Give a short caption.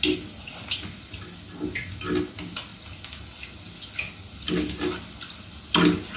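Breaded cheese chicken drumstick deep-frying in hot oil in an iron kadai on a raised flame.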